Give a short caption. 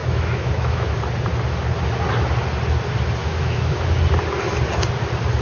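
Wind buffeting the camera's microphone, a steady low rumble.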